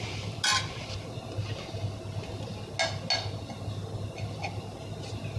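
Knife work on a fish fillet: soft scraping strokes of the blade, with a sharp metallic clink about half a second in and two more clinks in quick succession about three seconds in. A low steady hum runs underneath.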